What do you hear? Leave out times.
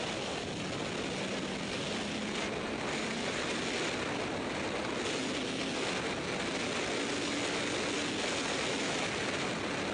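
Honda CBR954RR's inline-four engine pulling at highway speed, its note rising slowly and steadily as the bike gains speed, under a loud rush of wind over the rider-mounted camera that swells and eases in gusts.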